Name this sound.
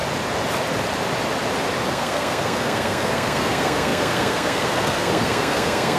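river rapids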